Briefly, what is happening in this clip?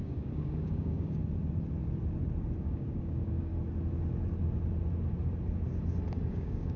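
Steady engine and tyre rumble heard inside the cab of a moving vehicle.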